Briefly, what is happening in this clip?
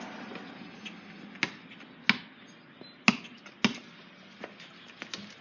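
Basketball bouncing on a concrete driveway.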